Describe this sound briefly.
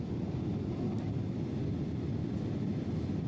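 Steady low rumble and rush of a Boeing 777-200ER's engines and airflow, heard from inside the passenger cabin.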